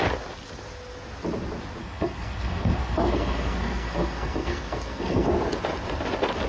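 Puppies scuffling and scrambling on wooden deck boards: scattered knocks and scratchy scrapes of paws and bodies on the wood, with one sharp knock just after the start.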